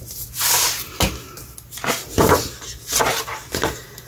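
Hardcover picture book being opened and its first pages handled: several short knocks and a rustle of paper as the cover is lifted and laid open.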